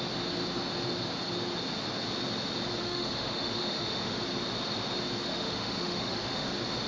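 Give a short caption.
Steady metro platform ambience: the even hum and hiss of an MTR Island Line train standing at the platform and the station around it, with a constant high hiss. No train is arriving or departing.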